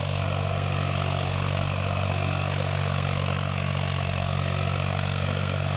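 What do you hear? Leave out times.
Solis tractor's diesel engine running steadily as the tractor churns through a flooded paddy on cage wheels.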